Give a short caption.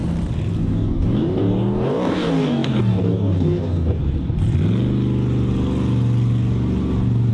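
Formula offroad racing buggy engines revving hard on a steep gravel hillclimb, the pitch sweeping up and down again and again as the throttle is worked.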